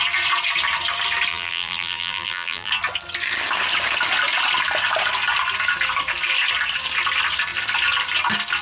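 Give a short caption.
Hot oil ladled over a pork hock, sizzling and crackling on the skin as it browns, and streaming off the meat back into the wok.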